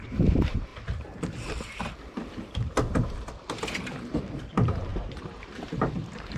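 Irregular knocks and thumps aboard a boat at sea, over a low rumble and a hiss of water and wind.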